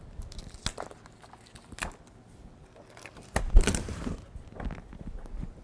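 A large paper poster being pulled down from a whiteboard and handled: crisp rustling and crinkling with a few sharp snaps, loudest in a burst of rustling about three and a half seconds in.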